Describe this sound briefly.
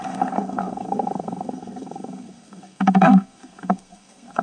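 A roller speargun firing underwater.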